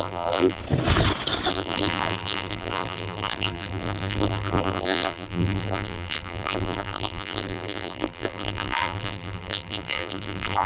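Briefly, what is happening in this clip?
Close-miked chewing and biting of soto ayam chicken pieces (feet and head) eaten by hand: wet chewing broken by irregular sharp crunches.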